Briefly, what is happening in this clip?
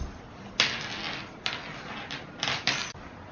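A cat playing with a string toy on a wooden floor: a few soft thumps and several short scraping swishes against the boards, unevenly spaced.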